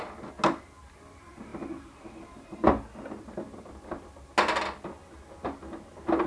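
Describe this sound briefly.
Plastic housing panels of a Jura E8 coffee machine being pried loose with a screwdriver and lifted off: irregular clicks, snaps and knocks of plastic, with a few duller thumps.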